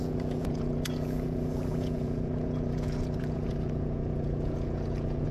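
A small engine running steadily at one unchanging pitch, with a single sharp click about half a second in.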